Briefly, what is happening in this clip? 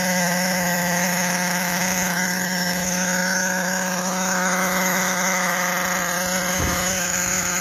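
HPI K4.6 nitro engine of a radio-controlled truck running at a steady speed, a constant buzzing note with many overtones that hardly changes pitch. The engine has been freshly repinched and its three-needle carburettor tuned, and it is running well.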